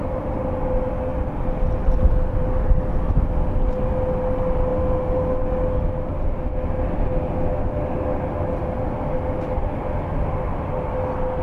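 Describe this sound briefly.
Four Europrop TP400-D6 turboprop engines of an Airbus A400M running as it taxis, a steady drone with one constant tone over a low rumble.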